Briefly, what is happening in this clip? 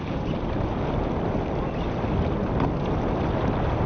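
Wind buffeting the microphone over the steady rush of water along the hull of a sailboat under way.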